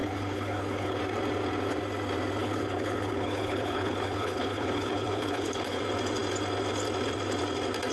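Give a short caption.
Ryobi bench drill press running with a steady motor hum while its bit cuts into a small metal part held on the table, a grinding, chattering cut over the hum.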